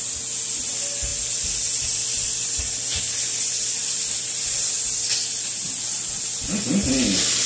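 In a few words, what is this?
frying pan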